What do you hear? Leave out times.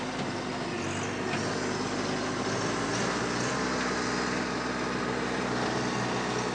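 TYM T264 compact tractor's diesel engine running steadily under load while driving a 5-foot PTO rotary tiller through the soil.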